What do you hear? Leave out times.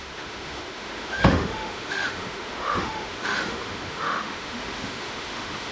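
Dull thumps and knocks as a grizzly bear paws at and pushes a heavy plastic bear-resistant trash cart.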